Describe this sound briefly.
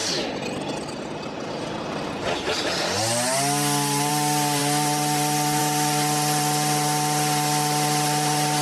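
Stihl two-stroke grass trimmer running, its engine pitch wavering as the line cuts along the path edge.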